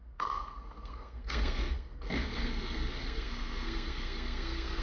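Knocks and clatter at a Cuisinart food processor, the sharpest about half a second in, then its motor starts a little over two seconds in and runs steadily, pureeing fig sauce with raspberries.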